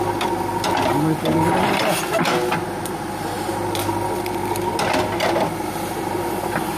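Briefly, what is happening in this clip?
JCB backhoe loader's diesel engine running steadily under hydraulic load as the backhoe bucket digs through soil and tree roots, with frequent sharp knocks and cracks from the bucket.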